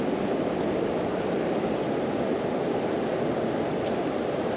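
Steady rushing of flowing river water, an even noise that holds without a break.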